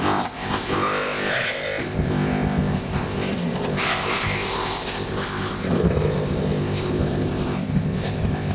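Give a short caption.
Dirt bike engines revving as several racers ride past one after another. Their pitch rises and falls with the throttle.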